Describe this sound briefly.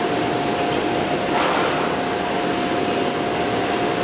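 Thermoforming machine running with a steady mechanical hum and a constant high whine as its lower platen slowly rises.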